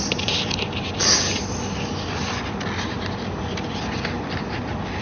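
A woman hissing 'tss, tss' through her teeth, two short sharp hisses a little over a second apart, voicing the monkeys' reply in the story.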